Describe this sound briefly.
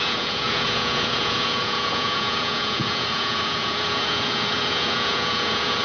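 Sawmill band saw running steadily with a constant hum as its blade rips lengthwise through a hardwood log fed along the table.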